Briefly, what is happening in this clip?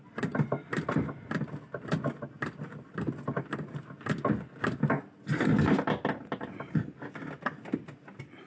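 Screws being driven by hand into a washing machine gearbox's steel mounting plate: irregular metallic clicks, taps and scrapes of the tool and screws, with two louder rattles.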